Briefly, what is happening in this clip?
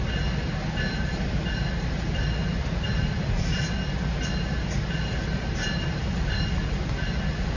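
GO Transit commuter train heard from inside a passenger coach: a steady low rumble of the train rolling along the track.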